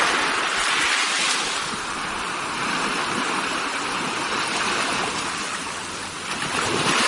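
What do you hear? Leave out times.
A rushing noise that swells and fades in several surges.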